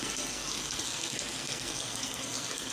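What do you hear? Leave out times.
Rounds of yeasted lokma dough frying in hot oil in a pan, a steady sizzle with fine crackling.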